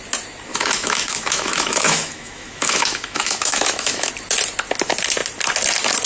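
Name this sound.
plastic bag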